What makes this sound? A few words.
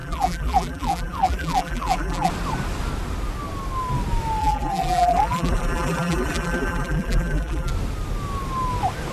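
siren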